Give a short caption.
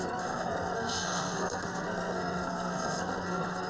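Light clicks and knocks of PEX pipe and a brass fitting being handled.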